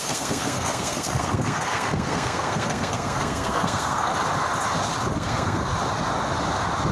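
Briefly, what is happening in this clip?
Two trains passing each other at speed on adjacent tracks: a steady, loud rush of wheels on rails and wind.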